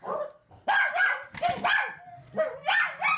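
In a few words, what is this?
dog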